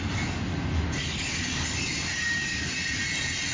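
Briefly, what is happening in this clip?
Double-stack intermodal container well cars rolling past: a steady low rumble of steel wheels on rail, with high-pitched wheel squeal coming and going.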